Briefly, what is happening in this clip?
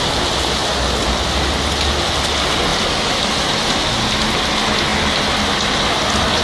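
Heavy rain pouring onto a waterlogged road and pavement, a steady dense hiss of drops splashing into standing water.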